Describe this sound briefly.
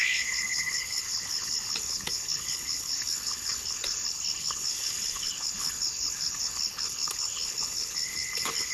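Night chorus of crickets and other insects: a steady, fast-pulsing high trill.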